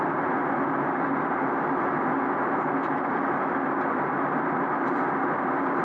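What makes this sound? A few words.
airplane cabin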